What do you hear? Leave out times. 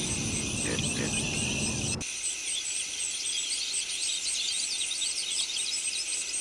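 Natural outdoor ambience.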